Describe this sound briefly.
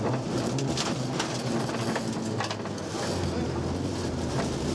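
Nissan Micra rally car's four-cylinder engine heard from inside the cabin, driven hard: the revs climb and drop again and again through gear changes and corners.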